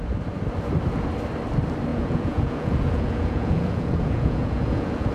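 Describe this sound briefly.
Wind buffeting the microphone on the deck of a squid-fishing boat at sea, over a low, uneven rumble of the boat's engine and the water.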